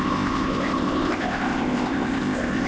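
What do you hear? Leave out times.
Honda CBR1000RR sport bike's inline-four engine running at low revs as the bike rolls slowly, a steady even note that shifts slightly in pitch a couple of times.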